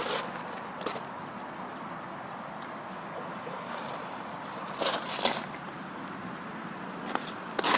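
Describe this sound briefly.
Irregular crunching of shoes shifting on loose gravel.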